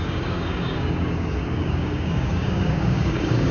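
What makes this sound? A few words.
traffic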